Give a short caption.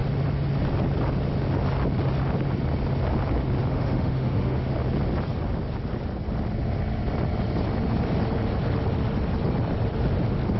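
Motorcycle engine running under heavy wind rush on the helmet or bike-mounted microphone.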